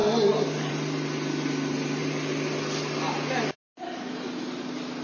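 Indistinct voices over a steady low mechanical hum. The sound cuts out completely for a moment about three and a half seconds in, then the hum carries on slightly quieter.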